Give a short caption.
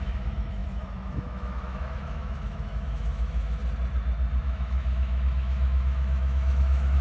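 Diesel freight locomotive running with a low, pulsing engine rumble as the train moves slowly away.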